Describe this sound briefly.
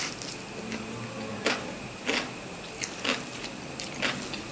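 Close-miked eating of mutton curry and rice.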